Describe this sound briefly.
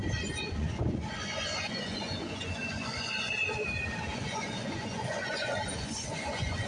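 Freight train of intermodal well cars rolling past on the rails: a steady low rumble of wheels on track, with high, wavering wheel squeal over it.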